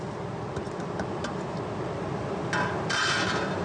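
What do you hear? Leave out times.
Chopped onion, chilli and herbs being scraped off a steel plate into a plastic bowl and mixed by hand.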